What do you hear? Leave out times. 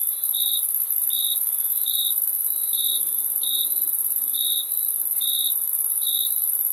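Crickets chirping.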